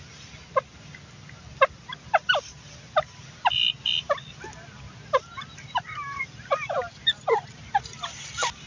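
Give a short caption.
Grey francolin giving short, soft clucking call notes in loose, irregular series.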